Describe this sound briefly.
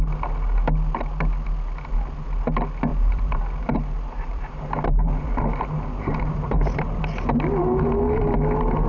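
Riding noise from a bicycle-mounted camera: wind buffeting the microphone and road rumble.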